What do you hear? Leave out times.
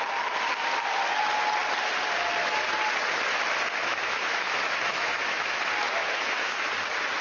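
Audience applauding steadily in a concert hall.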